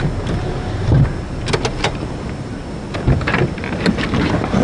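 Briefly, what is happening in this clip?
A scatter of short clicks, knocks and a brief rustle from handling inside a parked car, over a faint steady background.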